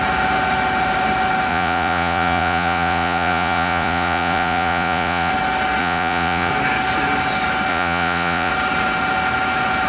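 A 13-inch metal lathe running with a steady whine while a flat-bottom drill in the tailstock chuck is hand-fed into the spinning part, flat-bottoming a drilled hole to depth.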